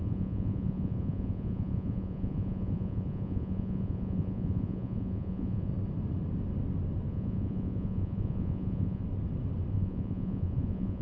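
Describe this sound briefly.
Steady low rumble of airflow and engines on the flight deck of an Airbus A380 on approach, with faint steady high tones over it.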